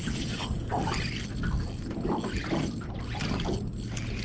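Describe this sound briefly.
Spinning fishing reel being wound in short spells, its gears clicking, over a steady low hum.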